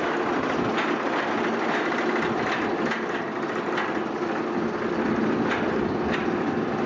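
Steel roller coaster train rolling along its track: a loud, steady rumble from the wheels with a running clatter of clicks and clacks.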